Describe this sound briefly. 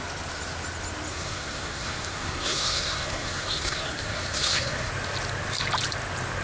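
Bare feet stepping through shallow water and mud, with irregular quiet splashes and squelches.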